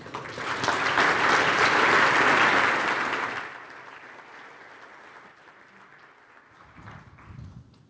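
Audience applauding. The clapping swells quickly, then dies away after about four seconds, leaving a faint tail.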